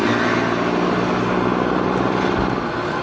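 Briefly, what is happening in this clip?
An engine running with a steady hum.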